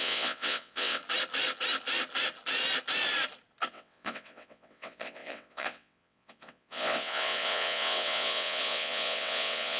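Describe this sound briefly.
Harbor Freight cordless electric screwdriver whirring as it drives stainless button-head bolts into the bracket.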